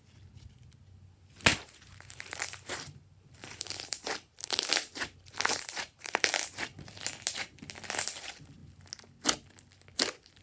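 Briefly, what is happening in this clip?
Glossy slime being squeezed, stretched and poked by hand: wet crackling squelches with sharp pops of trapped air.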